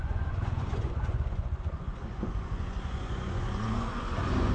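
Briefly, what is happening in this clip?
Honda Super Cub C125's air-cooled single-cylinder four-stroke engine and exhaust, heard from the moving motorcycle. The engine note rises and falls with the throttle.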